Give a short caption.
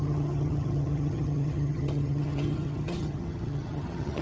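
Pakistan Railways passenger coaches rolling past, their wheels clacking and knocking over the rail joints.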